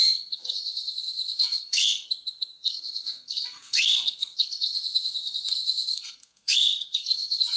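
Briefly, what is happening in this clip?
Canary hen calling to the male, a breeding-condition solicitation call. Repeated chirps, each a quick downward-sweeping note, mixed with held high trills.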